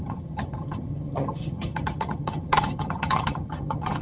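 Mixing stick clicking and scraping against the inside of a plastic cup in quick, irregular strokes as green copper carbonate powder is stirred into part B of a liquid urethane casting resin.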